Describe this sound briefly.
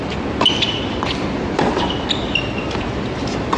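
Tennis rally on a hard court: sharp pops of the ball off racket strings and the court.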